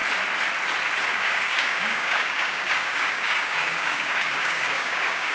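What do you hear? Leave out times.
Audience applauding.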